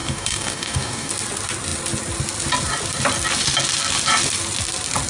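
Aloo tikki (potato patties) sizzling in ghee on a flat non-stick tawa, a steady hiss with scattered sharp clicks and pops as they are turned over with a spatula.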